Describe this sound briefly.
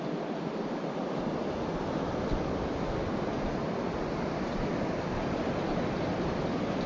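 Ocean surf breaking on a sandy beach, a steady wash of noise, with wind rumbling on the microphone.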